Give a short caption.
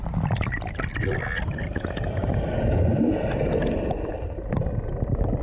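Water splashing and gurgling as a swimmer goes under the surface, with a dense crackle of bubbles and many small clicks.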